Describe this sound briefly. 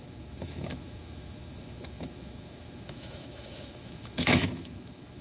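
Handling sounds on a tabletop.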